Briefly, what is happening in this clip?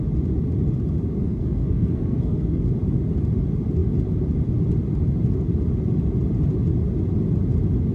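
Steady low rumble of a Boeing 737-900 jet airliner's CFM56-7B engines and airflow, heard inside the passenger cabin.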